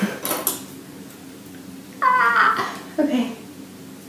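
A young woman's high-pitched, falling nervous squeal with no words, followed a second later by a shorter, lower vocal sound. A few faint breaths are heard in the first second.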